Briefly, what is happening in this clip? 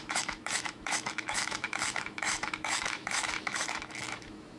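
A small 8 mm wrench clicking quickly as it undoes the clutch-cover nuts on a Stihl 500i chainsaw.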